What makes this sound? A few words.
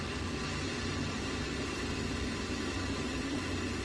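drone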